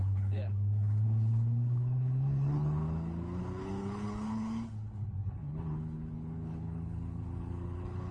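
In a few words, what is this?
car engine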